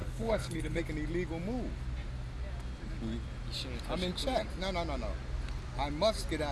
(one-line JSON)
{"title": "Washington Square, New York - Chess players in Washington Square, New York", "date": "2010-09-09 11:12:00", "description": "Chess players in Washington Square, New York. Joueurs d'échec à Washington Square.", "latitude": "40.73", "longitude": "-74.00", "altitude": "6", "timezone": "America/New_York"}